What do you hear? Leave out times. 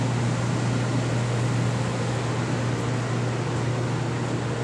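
Steady fan and air-handling noise: a constant rush of air over a low, unchanging hum.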